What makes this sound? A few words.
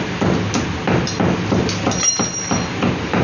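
meat cleaver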